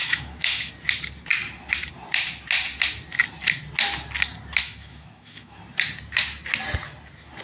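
Knife chopping roasted, peeled brinjal on a stainless steel plate, the blade clicking sharply against the steel about two or three times a second, then stopping with one last tap near the end.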